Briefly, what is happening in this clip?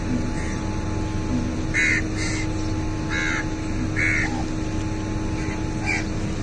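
Crows cawing on and off, many short calls, over a faint steady hum.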